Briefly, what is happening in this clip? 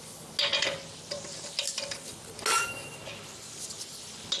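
Metal clinks and taps from lug nuts and hand tools while a wheel is refitted.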